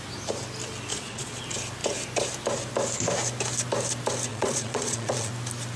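Small paintbrush dabbing resin into fiberglass cloth held over a cardboard box: a run of light taps, about two or three a second, starting about two seconds in, over a steady low hum.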